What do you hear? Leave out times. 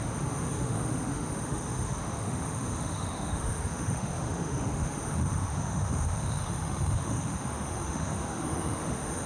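Autumn night chorus of singing crickets, bell crickets among them: a steady high-pitched ringing with three short pulsed trills standing out, over a low background rumble.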